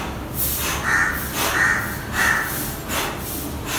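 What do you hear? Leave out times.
A man's forceful breaths blown out in a quick, steady rhythm, one with each toe-touch rep of a windmill warm-up exercise.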